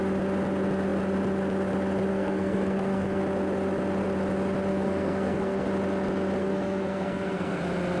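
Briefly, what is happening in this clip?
The New Holland Braud SB 64 straddle carrier's engine runs at a steady speed with a constant hum.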